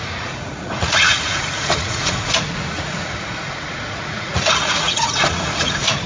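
Film-wrapping packaging machine running, its conveyors giving a steady hum. The head that seals and cuts the film cycles twice, about three and a half seconds apart; each cycle is a short hiss followed by a sharp clack.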